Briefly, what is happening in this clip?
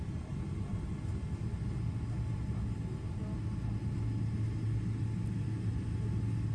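Boeing 777-300ER's GE90 jet engines running, heard from inside the cabin as the airliner taxis.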